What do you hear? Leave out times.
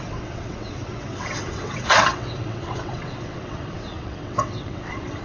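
Water in a well splashing and dripping, stirred by a swimming spectacled cobra and a rescue stick.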